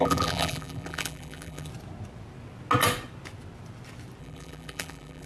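Craft tools being handled on a table: a short rustle, a few light clicks, then a sharp double clack about three seconds in and a smaller click about two seconds later, as things are set down.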